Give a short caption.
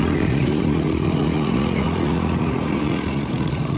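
An engine running with a low, steady pitch, growing gradually fainter.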